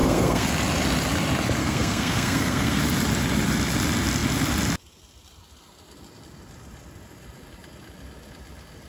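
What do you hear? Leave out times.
Bacon sizzling in a non-stick pan on a camping gas burner, with a few sharp clicks of a utensil against the pan.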